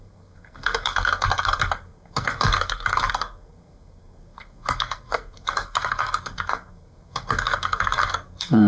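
Typing on a computer keyboard in four quick bursts of a second or two each, with short pauses between.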